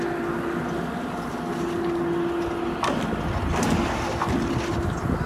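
Riblet double chairlift's top drive terminal running, a steady mechanical hum with a held tone from the drive machinery and turning bullwheel. A little past halfway come a few sharp knocks and a short clatter as a chair swings around the bullwheel.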